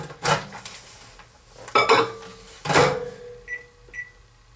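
Three knocks of hard objects being handled and set down, the last ringing briefly, then three short high microwave keypad beeps about half a second apart near the end as the heating time is keyed in.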